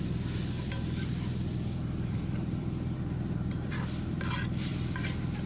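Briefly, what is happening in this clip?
Milk sizzling in a hot cast iron skillet over a campfire as it is stirred into a butter-and-flour roux with a spatula.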